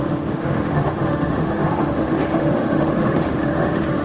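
Steady running noise inside a 1983 VW Jetta on the move: engine and road rumble with a steady whine on top, from the air-horn compressors running to build pressure in the horn tank.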